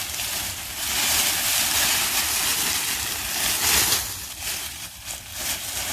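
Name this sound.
dry leaves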